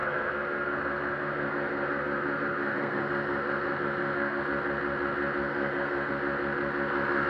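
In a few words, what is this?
paramotor engine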